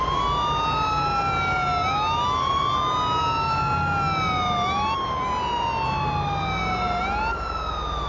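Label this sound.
siren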